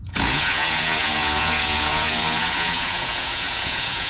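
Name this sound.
power tool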